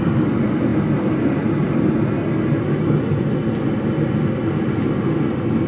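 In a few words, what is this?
gas burner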